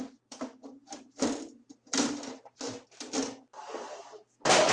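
Metal side panel of a desktop computer case being worked loose: a run of short scrapes and rattles, then one much louder burst near the end as it comes off.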